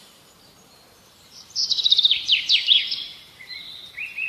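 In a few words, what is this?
songbird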